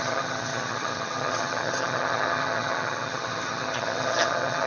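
Steady hum of an electric motor or machine running, with a few faint ticks near the end.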